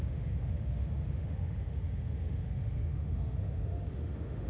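Motorcycle engines running with a loud, steady, low rumble.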